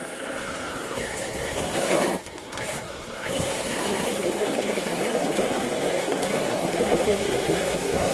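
Electric motor and gears of an Axial radio-controlled rock crawler whining as it climbs a steep sandy slope, the pitch rising and wavering with the throttle and breaking off briefly about two and a half seconds in. A steady rushing noise takes over from about three and a half seconds in.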